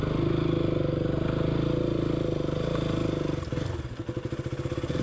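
Motorcycle engine running under way on a rough dirt track. About four seconds in the throttle eases off and the note drops to slower, separate firing pulses, then picks up again near the end.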